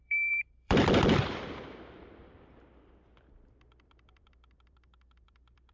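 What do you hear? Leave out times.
A shot timer's start beep.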